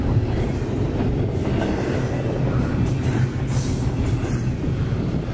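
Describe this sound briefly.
CSX double-stack intermodal freight train's well cars rolling over a steel plate-girder bridge: a steady, loud rumble of wheels on rail with a rhythmic clickety-clack.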